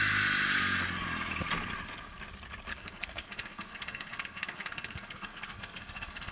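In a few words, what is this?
outboard motor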